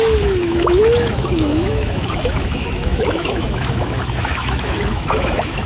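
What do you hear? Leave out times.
Lakeside water ambience: a low steady rumble with faint lapping and splashing of water.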